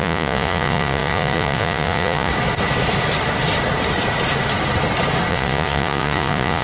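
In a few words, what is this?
car interior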